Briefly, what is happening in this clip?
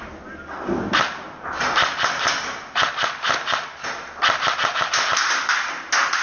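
Airsoft rifle fire.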